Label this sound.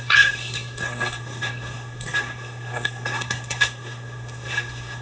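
dog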